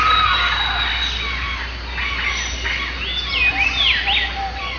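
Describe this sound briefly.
Many birds calling and singing at once, a dense chorus of short whistled and gliding notes, over a faint steady low hum.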